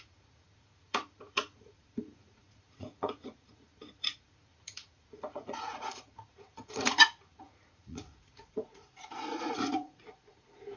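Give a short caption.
Hand work on a loudspeaker cabinet: a screwdriver undoing small screws on the front baffle with scattered light clicks, and a few short scraping rubs as the plastic bass reflex port is worked loose.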